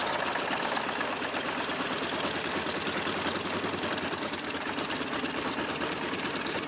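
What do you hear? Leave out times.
Sukhoi Su-26's nine-cylinder radial piston engine running steadily, a fast, even stream of firing pulses.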